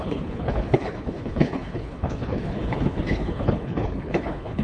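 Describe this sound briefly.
Express train coaches rolling past at departure speed, their wheels clattering over rail joints with a steady rumble and many sharp clicks.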